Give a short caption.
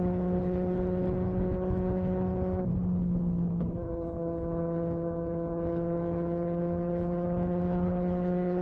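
Yamaha MT-09's three-cylinder engine running through a Yoshimura R55 slip-on exhaust, its note rising slowly as the bike pulls.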